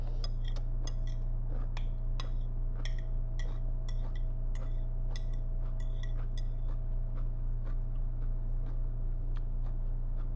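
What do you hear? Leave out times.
Close-up eating sounds: crisp crunching and chewing of a cucumber salad, with metal chopsticks clicking against a ceramic plate.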